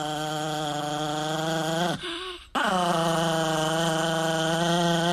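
A chihuahua vocalizing in two long, steady-pitched drawn-out sounds, with a short break about halfway through, the dog's 'talking'.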